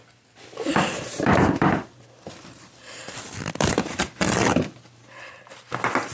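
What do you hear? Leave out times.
Paper towel being torn and rubbed over a spatula to dry it: several separate bursts of tearing and crinkling paper.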